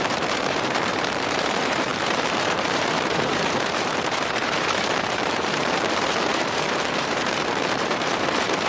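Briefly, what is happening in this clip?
Steady rush of wind over the microphone on a moving motorcycle at road speed, the engine not standing out from it.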